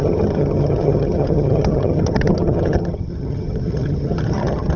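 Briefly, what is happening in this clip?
Steady loud rush of wind on the microphone with the rumble of a cyclocross bike being raced over rough off-road ground, easing briefly a few times.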